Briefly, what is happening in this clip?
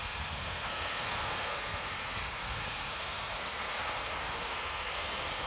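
Small waves breaking and washing up a shingle beach.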